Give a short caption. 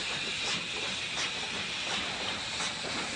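Steam locomotive hissing steam over a low rumble.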